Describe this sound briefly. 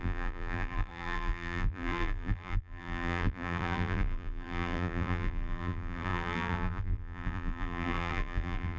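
Motocross dirt bike engine revving hard as the rider races, its pitch climbing and dropping over and over. Heavy wind buffeting on the helmet-mounted microphone runs under it.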